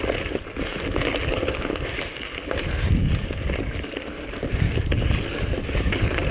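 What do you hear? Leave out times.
Mountain bike rolling fast down a rough dirt trail: tyre rumble and wind on the microphone, with the bike rattling and clicking over bumps.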